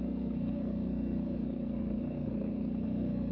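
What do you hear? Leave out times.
ATV engine running at a steady cruising speed on a gravel trail, an even drone that holds without pause.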